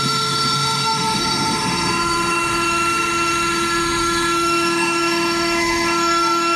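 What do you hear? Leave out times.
CNC router spindle driving a 1/2-inch four-flute roughing ball end mill through plywood: a steady whine made of several held tones over the rasp of cutting.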